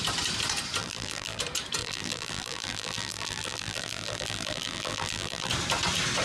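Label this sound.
shop press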